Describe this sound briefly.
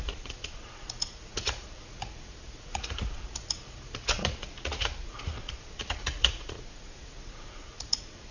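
Computer keyboard keys and mouse buttons clicking irregularly, single clicks scattered with short gaps, as modifier keys are held and edges are clicked one by one.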